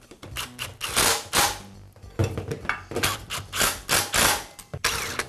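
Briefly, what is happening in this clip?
Cordless impact driver running in short bursts, driving the screws that fasten the motor housing of a Skil circular saw to its motor and gearbox, with knocks from the saw being handled on the metal bench.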